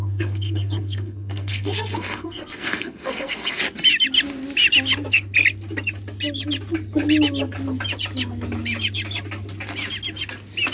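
Chickens clucking, with many short, high, repeated calls in the second half, over a steady low hum.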